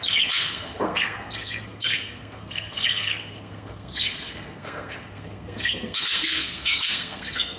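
Budgerigar chirping in a string of short calls, with a flurry of louder sounds a little after two-thirds of the way through, while its plastic lattice ball toy knocks about on the tile floor.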